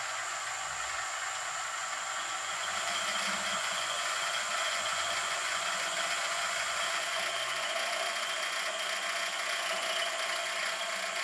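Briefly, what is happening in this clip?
Small benchtop metal lathe: a few light clicks and knocks as a part is clamped in the three-jaw chuck with the chuck key.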